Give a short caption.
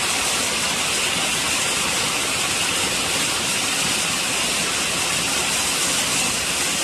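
Steady rushing of a mountain stream's water pouring over rocks.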